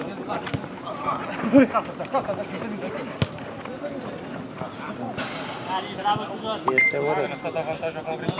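Players shouting during a five-a-side football game on artificial turf, with a few thuds of the ball being kicked early on. A referee's whistle sounds twice: a steady blast of about a second roughly three quarters of the way in, and a short one near the end.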